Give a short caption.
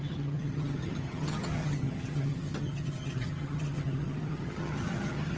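Motor vehicle engine running steadily with a low drone, with faint scattered clicks and scraping of a hand tool working on a scooter brake caliper.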